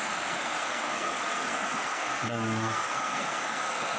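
A river in flood: fast, muddy floodwater rushing steadily, still rising.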